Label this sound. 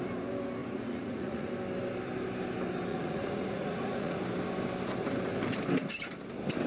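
excavator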